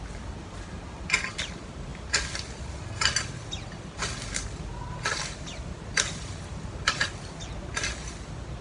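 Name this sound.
garden tool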